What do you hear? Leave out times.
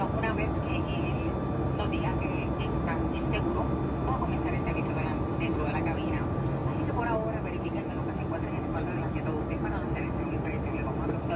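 Cabin noise of a Boeing 737 MAX 8 in flight: the steady drone of its CFM LEAP-1B turbofan, with a steady hum and a higher held whine, heard from a seat beside the engine. Voices come and go over it.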